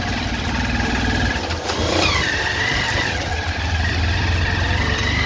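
Motor vehicle engine running as it drives slowly over a rough, bumpy dirt track, with a steady low rumble. About one and a half seconds in, a high whine slides down in pitch and then holds steady.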